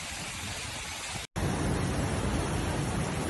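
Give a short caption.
Rushing floodwater.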